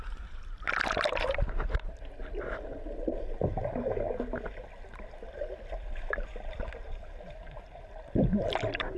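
Seawater sloshing and splashing against an action camera held at the surface, with muffled gurgling as it dips under the water. Louder splashes come about a second in and again near the end.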